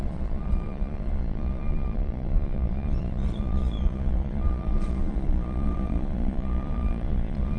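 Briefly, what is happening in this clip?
Steady low rumble of idling diesel trucks.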